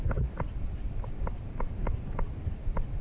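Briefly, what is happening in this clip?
Hoofbeats of a racehorse running on a dirt racetrack, heard from the rider's head-mounted camera: a rhythmic low thudding with rapid, regular sharp clicks.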